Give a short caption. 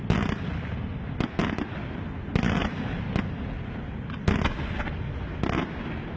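Fireworks display.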